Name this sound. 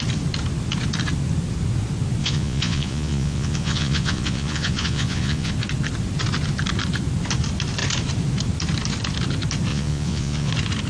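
keyboard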